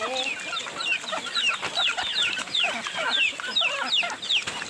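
Chickens calling around the feeding pigs: a steady run of short, high, falling peeps, several a second.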